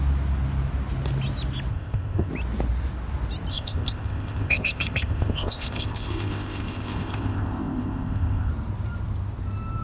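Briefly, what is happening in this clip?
Young chickens dust-bathing in dry leaves and dirt: scattered rustling and scratching.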